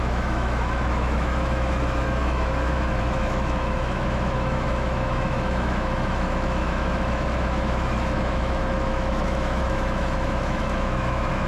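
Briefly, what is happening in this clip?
Universal U650 tractor's four-cylinder diesel engine running steadily while pulling a seed drill.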